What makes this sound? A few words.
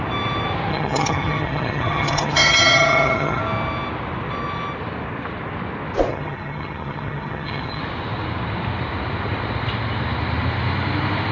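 dump truck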